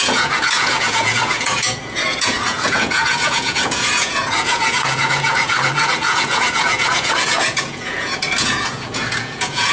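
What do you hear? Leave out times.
A wire whisk stirring creamy soup in a square nonstick pan, its metal wires scraping and rasping against the pan's bottom and sides in long continuous stretches.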